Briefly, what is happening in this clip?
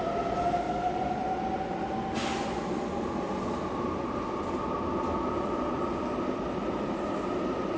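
Sydney Trains double-deck electric train running past the platform.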